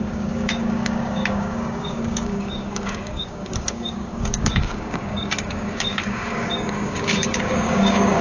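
A metal hand tool clicking and scraping against lead battery terminals and a connector plate while a second truck battery is being wired in. The clicks are irregular, with a louder knock about four and a half seconds in, over a steady low hum.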